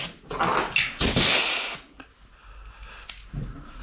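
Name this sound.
rivet gun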